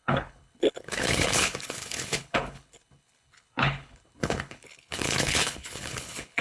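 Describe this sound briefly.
A deck of tarot cards being shuffled by hand.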